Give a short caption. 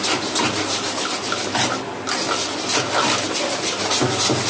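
Thick gram-flour batter being stirred fast in a bowl, the utensil rubbing and scraping the bowl in quick repeated strokes.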